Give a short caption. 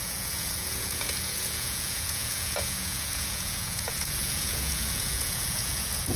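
Ribeye and pork belly slices sizzling on a hot Korean barbecue grill pan as a steady hiss, with a few sharp clicks of metal tongs as more meat is laid on.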